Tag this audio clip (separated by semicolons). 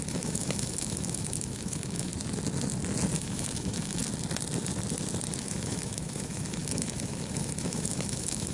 crackling; campfire; wood; crackle; ambience; loop; fire